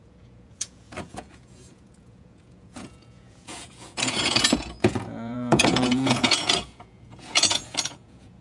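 Plasma-cut 1095 steel knife blanks clattering and clinking against each other as a hand rummages through them in a cardboard box: a few light taps at first, then three loud bursts of metal-on-metal rattling in the second half.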